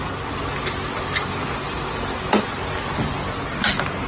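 A few sharp clicks and knocks of the Yamaha Kodiak 700 ATV's plastic body panel parts being handled and pulled loose by hand. Two louder clicks come about two and a half and three and a half seconds in, over a steady low hum.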